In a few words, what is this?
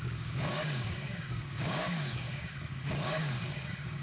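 motorcycle exhaust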